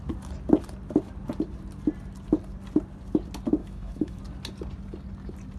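Black Labrador retriever chewing food, with regular chomps about two to three a second that stop about three and a half seconds in.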